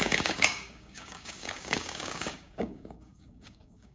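A tarot deck being shuffled by hand: a fast flutter of cards that breaks off under a second in, a second run from about one to two and a half seconds, then a few single card clicks.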